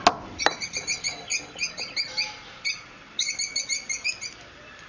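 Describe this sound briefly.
Stone pestle pounding dried ginger in a stone mortar.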